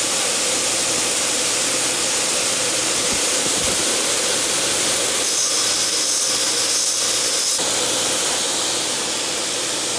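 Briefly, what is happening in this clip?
A motor-driven yellow deburring wheel running steadily at high speed, with four spells of high hissing as metal pieces are pressed against it to take off burrs around drilled and tapped holes.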